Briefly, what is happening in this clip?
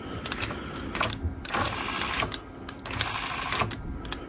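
Light, irregular clicks, a dozen or so, from the transport controls and mechanism of a Nakamichi 680ZX cassette deck being switched from mode to mode.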